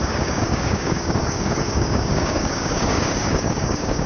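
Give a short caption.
Heavy wind buffeting on the microphone of a motorcycle moving at road speed, with the bike's engine running steadily underneath. The engine's pitch drifts gently up and down.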